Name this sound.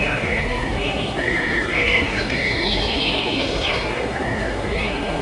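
chirping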